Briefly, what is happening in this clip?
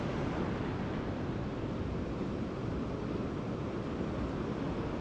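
Steady rushing noise of wind buffeting the microphone, with surf washing on the beach underneath.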